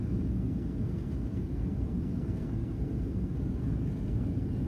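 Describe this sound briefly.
Steady low rumble inside the cabin of a Boeing 737-700, the noise of its engines and the airframe carrying through.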